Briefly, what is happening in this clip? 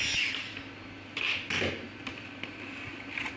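Small corded electric screwdriver running in short bursts, about eight in a row, undoing the screws in a projector's plastic underside. Clicks and knocks of the plastic housing being handled come between the bursts and after them.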